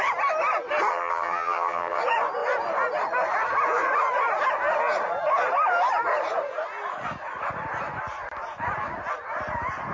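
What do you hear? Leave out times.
A team of harnessed sled dogs barking and yipping together in a dense, overlapping chorus.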